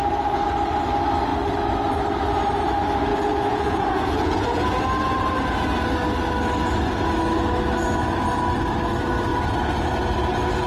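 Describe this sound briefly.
TGM6A diesel-hydraulic shunting locomotive working as it hauls loaded freight wagons, its engine whine over the low rumble of wheels on rail, growing louder as it approaches.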